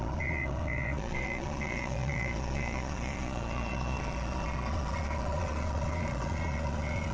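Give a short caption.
JCB 3DX backhoe loader's diesel engine running steadily as the machine moves over dirt, with its reversing alarm beeping in a regular series for the first two-thirds.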